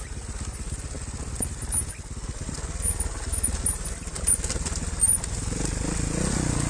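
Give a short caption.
Trials motorcycle engine running on a rocky forest track.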